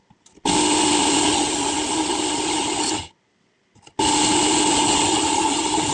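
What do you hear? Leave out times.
Work Sharp Ken Onion Edition electric belt sharpener running, its abrasive belt grinding a folding knife's blade: a steady motor whine over a rasping grind.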